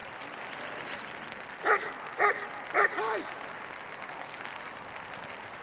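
German Shepherd barking three times in quick succession, about half a second apart, during bite work.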